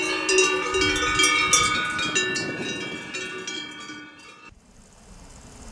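Several cowbells on grazing cows clanking and ringing at different pitches, fading gradually, then cut off abruptly about four and a half seconds in, leaving near silence.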